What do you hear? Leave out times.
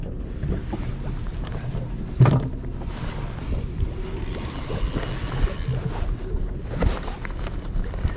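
Wind on the microphone over a steady low rumble aboard a small boat at sea.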